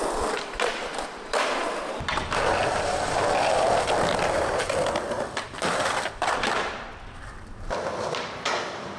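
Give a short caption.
Skateboard wheels rolling on concrete, with repeated sharp clacks of the board being popped and landing.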